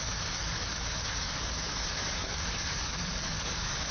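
Steady hiss of water from a dandelion hemisphere fountain nozzle, its many jets spraying out in a dome and falling back into the basin.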